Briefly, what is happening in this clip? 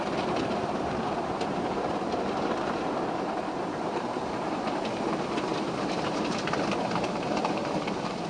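Automatic tunnel car wash heard from inside the car's cabin: a steady rush of spraying water and spinning cloth brushes rubbing over the car, with the wash machinery running.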